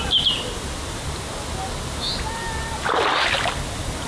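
A Spomb bait rocket splashing down on the lake surface about three seconds in, one short splash. Birds chirp faintly around it.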